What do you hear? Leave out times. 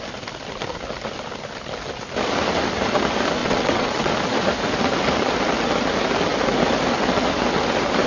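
Heavy rain falling on a camping tarp.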